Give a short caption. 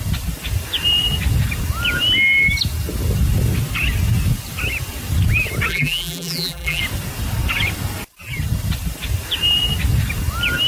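Scarlet-headed blackbird singing a phrase of clear whistled notes, with a rising slur and a high falling whistle.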